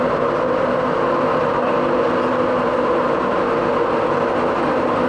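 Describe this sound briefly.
Class 91 electric locomotive of an InterCity 225 train giving a steady electric drone with several held tones, loud and unchanging throughout.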